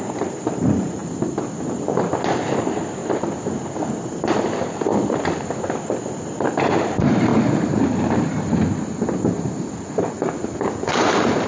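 Firecrackers and fireworks going off: many scattered bangs and crackles at irregular intervals, with one loud bang about seven seconds in and a short rushing hiss near the end.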